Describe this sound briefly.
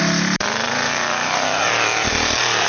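Lifted pickup truck engines revving hard while the trucks plough through a deep mud pit, the engine pitch climbing and falling again and again.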